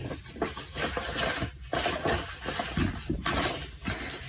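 A deck of tarot or oracle cards being shuffled and handled: soft, irregular rustling and flicking clicks of card on card.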